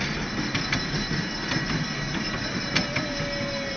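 Miniature ride-on train rolling along its track, with a low rumble and sharp wheel clicks coming every half second or so, loudest about three seconds in. From about three seconds in, a steady tone sounds, slowly falling in pitch.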